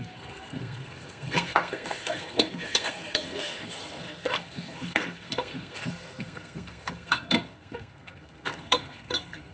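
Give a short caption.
Sliced onions sizzling in hot oil in a pot while a metal spoon stirs them, scraping and clicking sharply against the pot's sides, with a paste being stirred in.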